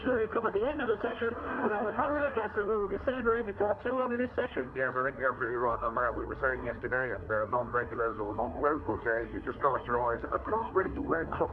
Silverstone Circuit, Towcester, UK - world superbikes 2002 ... qualifying ...
world superbikes 2002 ... qualifying ... one point stereo to sony minidisk ... commentary ... time approximate ... session may have been stopped for bad weather ...
East Midlands, England, UK, 25 June 2002